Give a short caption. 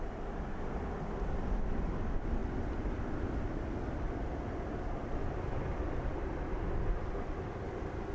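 Airbus A330-300 jet engines running at taxi power, a steady whine over a low rumble of wind on the microphone.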